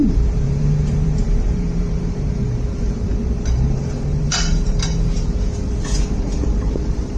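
Chopsticks clicking against a plate as food is picked up, with a few sharp clicks, the loudest about halfway through, and soft low closed-mouth hums from the eater while chewing between them.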